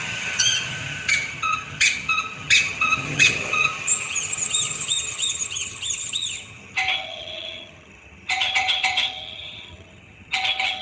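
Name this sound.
doorbell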